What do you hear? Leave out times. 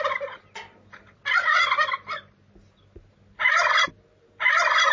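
Tom turkey gobbling.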